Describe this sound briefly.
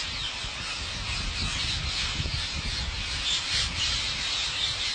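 A large flock of rose-ringed parakeets screeching continuously, many shrill calls overlapping into one dense chatter.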